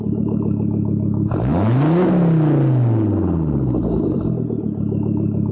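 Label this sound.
car exhaust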